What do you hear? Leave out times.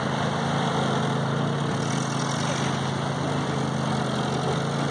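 1948 Ford 8N tractor's four-cylinder flathead gasoline engine running at a steady speed as the tractor drives across grass.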